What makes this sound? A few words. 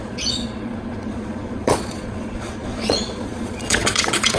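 spray paint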